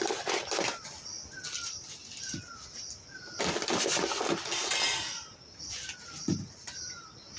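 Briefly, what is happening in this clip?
Newspaper lining of a cardboard box crinkling and rustling as peaches are pushed into rows by hand.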